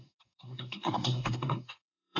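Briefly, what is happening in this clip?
Typing on a computer keyboard: runs of quick keystrokes with brief pauses between them.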